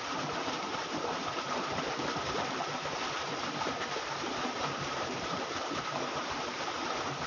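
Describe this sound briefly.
Water rushing steadily through a narrow concrete irrigation canal.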